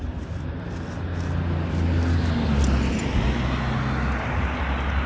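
A car passing on the road, its tyre and engine noise swelling to a peak about two and a half seconds in and then fading, over a steady low traffic rumble.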